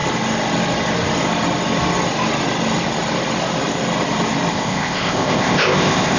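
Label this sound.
background hum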